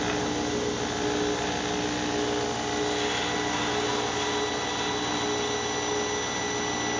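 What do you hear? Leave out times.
Table saw switched on and running with a steady whine while a small piece of wood is pushed through the blade along the fence.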